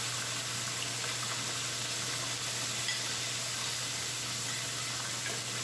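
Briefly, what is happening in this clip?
Chicken breast frying in oil: a steady sizzle, with a low hum underneath. Scattered light clicks of a serving utensil against a bowl and pan.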